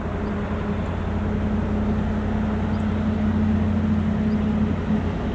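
Steady low drone of a distant engine over a continuous outdoor rumble, growing slightly louder in the middle.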